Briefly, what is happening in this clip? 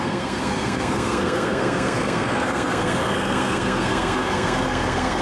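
Diesel multiple unit running into the station and past the platform.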